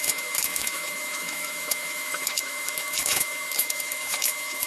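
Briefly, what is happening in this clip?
Graphite pencil scratching on paper in short, irregular strokes, with small ticks and taps, over a faint steady tone.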